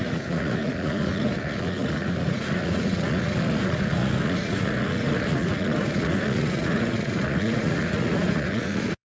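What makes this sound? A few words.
motocross bike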